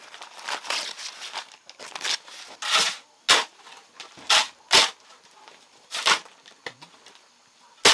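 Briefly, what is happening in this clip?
Hammer driving nails.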